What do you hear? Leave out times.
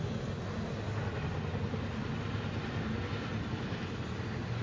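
Double-stack intermodal freight cars of a Florida East Coast Railway train rolling past: a steady rumble of steel wheels on rail, with a few brief, faint high wheel squeals.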